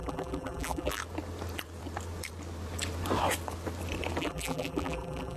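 Close-miked mouth sounds of someone chewing soft whipped-cream sponge cake: rapid wet clicks and smacks, over a steady low hum.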